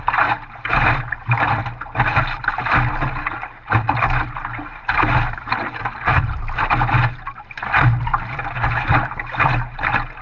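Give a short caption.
Water rushing and slapping against the hull of an Optimist sailing dinghy moving through a chop, an uneven wash with frequent small splashes.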